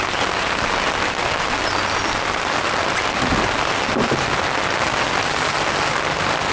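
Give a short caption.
Steady rain falling on a tarp overhead, with a few sharp taps standing out.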